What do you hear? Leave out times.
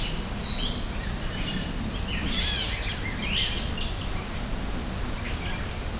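Wild birds singing: a run of short chirps and quick sweeping whistled notes, repeated throughout, over a low steady background of outdoor noise.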